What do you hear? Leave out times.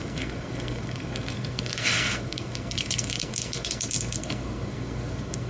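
A thin metal spatula scraping and clicking against a blush pan and its plastic insert as the pan is pried loose.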